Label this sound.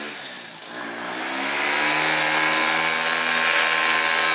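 trike engine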